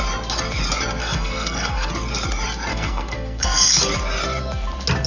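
Wire whisk stirring a thick cream sauce in a metal saucepan, quick scraping strokes against the pan as xanthan gum is whisked in to thicken it, with one louder scrape about three and a half seconds in.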